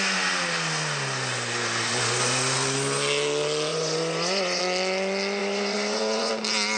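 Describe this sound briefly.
Small hatchback race car's engine revving hard through a cone slalom.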